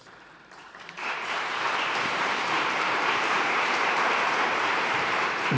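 Audience applauding, starting about a second in after a brief hush and holding steady.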